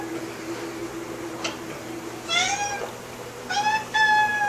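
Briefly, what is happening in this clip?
Domestic cat meowing off-camera, three calls with rising pitch, the last one longer and drawn out.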